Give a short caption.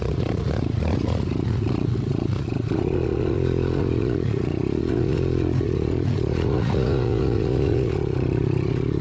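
Dirt bike engine running at low speed, its pitch rising and falling with the throttle as the bike picks its way up a rocky trail.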